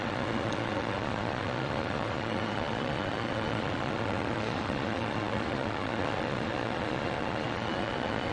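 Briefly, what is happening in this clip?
Steady low mechanical hum of machinery or air handling.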